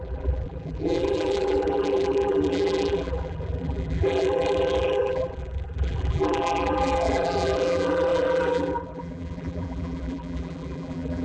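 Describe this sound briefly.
Norfolk Southern freight locomotive's air horn, several notes sounding together, blowing the grade-crossing signal.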